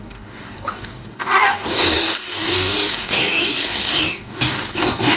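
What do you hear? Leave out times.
Close-up wet slurping, chewing and squelching of a whole sauce-soaked octopus, eaten and pulled apart by hand, in irregular bursts with short pauses.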